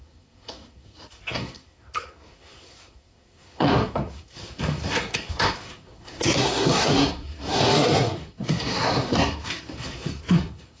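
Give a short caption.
Household furniture being moved about on the floor.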